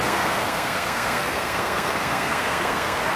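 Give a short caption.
Steady rush of river water flowing over a shallow, pebbly riverbed and small rapids.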